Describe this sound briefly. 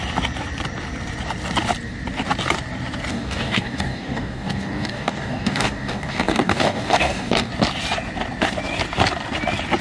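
Camp gear being handled: irregular light clicks, taps and knocks of a folding camp table's metal frame and of flat hard gear pieces.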